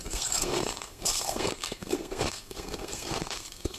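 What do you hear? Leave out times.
Crushed ice being bitten and chewed close to the microphone: a quick, irregular run of crunches.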